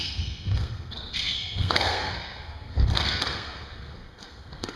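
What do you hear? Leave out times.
Squash rally.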